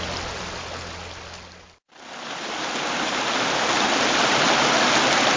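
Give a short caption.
Small mountain river rushing and splashing over rocks, a steady rush of water.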